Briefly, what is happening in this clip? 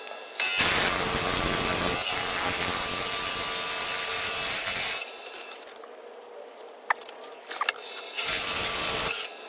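A Forstner bit in a wood lathe's tailstock drill chuck boring into a spinning wooden napkin-ring blank at about 700 RPM: a steady cutting noise over a steady motor tone. The cutting stops several times.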